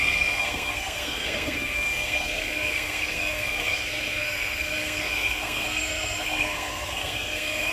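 Electric hand mixer running steadily while beating a cream cheese pie filling in a bowl, then switching off near the end.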